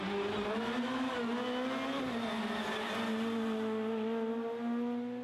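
Rally car engine held at high revs under full throttle, a loud, nearly steady high note that rises a little and dips briefly about halfway before climbing and holding again.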